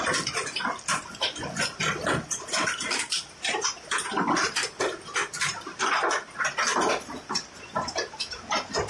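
Hail falling and striking the ground: a dense run of sharp, irregularly spaced impacts.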